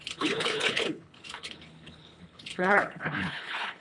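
Sewing machine top-stitching in a short burst during the first second, its motor speeding up and then slowing, with fast even stitch strokes. Near the three-second mark comes a short, wavering vocal sound.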